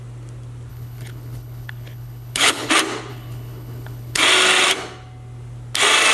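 A Harbor Freight 2,500 lb 12-volt electric winch motor whirring in short bursts of about half a second, starting and stopping suddenly, as 12 V is touched to the solenoid's input terminals with a power probe. It runs one way and then in reverse, which confirms how the solenoid's F1 and F2 inputs are wired.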